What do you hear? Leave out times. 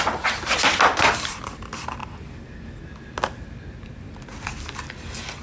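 Pages of a large hardcover picture book being turned and handled.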